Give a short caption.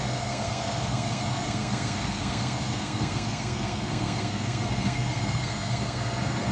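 Travel trailer slide-out's electric motors running, driving the sofa slide room outward with a steady mechanical hum and whine.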